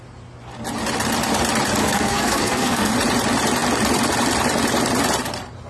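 Electric domestic sewing machine running in one burst of fast stitching through lace, starting about half a second in and stopping a little before the end.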